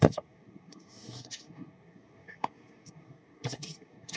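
A sharp knock just after the start as a stack of trading cards is set down on a desk, then scattered light clicks and taps of things being handled, with a small cluster near the end.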